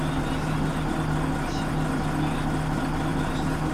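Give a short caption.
Scania OmniLink CL94UB city bus running steadily, its engine giving an even low hum.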